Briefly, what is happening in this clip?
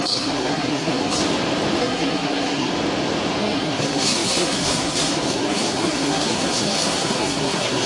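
KiHa 110 series diesel railcar running, heard from inside the passenger cabin: a steady engine drone with wheels rolling on the rails and scattered clicks.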